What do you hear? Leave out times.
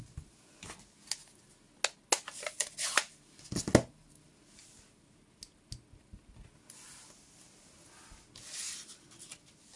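Hands handling a clear stamp and acrylic stamp block on a craft table: a run of sharp plastic clicks and taps.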